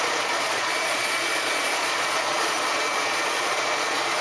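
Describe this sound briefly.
Shop vacuum running steadily: an even rush of air and motor with a thin, steady high whine.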